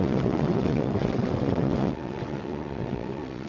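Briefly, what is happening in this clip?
Wind buffeting the microphone over the steady drone of a catamaran's engine motoring along.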